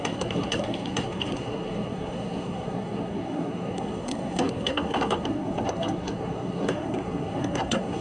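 Small metallic clicks and taps as a brass service-port cap is screwed back onto an air-conditioner's service valve by hand: a couple about half a second in, a cluster midway, and the sharpest one near the end, over a steady low hum.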